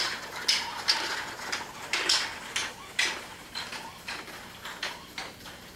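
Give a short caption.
Spring Flamingo bipedal walking robot striding at speed.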